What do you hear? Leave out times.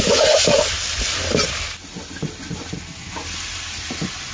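Potato slices frying in tomato masala in an iron kadai, sizzling, while a metal ladle scrapes and knocks against the pan as they are stirred.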